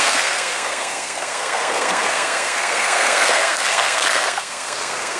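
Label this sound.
waves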